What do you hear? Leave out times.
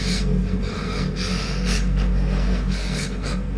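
A man gasping and panting in panic, ragged breaths in quick succession, over a steady low drone.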